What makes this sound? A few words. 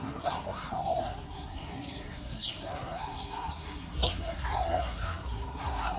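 dove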